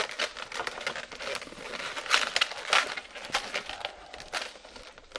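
Inflated latex 260 twisting balloons rubbing against each other and the hands as they are folded back and twisted, a run of quick irregular scrapes and crinkles, loudest around the middle.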